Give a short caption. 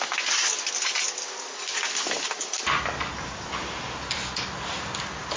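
Light metallic clicking and rattling of a steel tape measure being extended and handled against pine boards.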